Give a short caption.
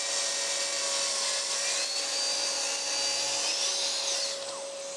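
Festool track saw running on its guide rail, ripping along the edge of a door, while a dust extractor draws through the hose.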